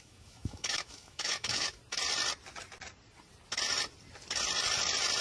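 Irregular bursts of rustling, scraping noise, several short ones and one lasting about a second late on, with no calls.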